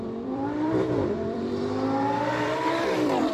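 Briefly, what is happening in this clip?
Audi R8 V10 with a Fi valvetronic exhaust accelerating hard toward the listener, getting louder.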